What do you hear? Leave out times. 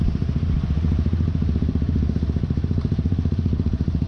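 Motorcycle engine running steadily at low revs while the bike rides slowly over a rough, rocky dirt trail, with rougher bursts of noise from the road surface now and then.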